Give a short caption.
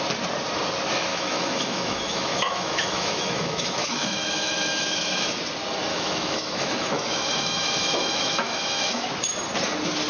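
Running machinery of a motor stator production line: a steady hum under dense, rapid clicking and clattering.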